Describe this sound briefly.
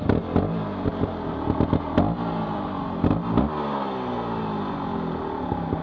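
Trials motorcycle engine revving up and down in repeated bursts as the bike is ridden up a small rocky waterfall, with rushing water and many sharp knocks and clatter.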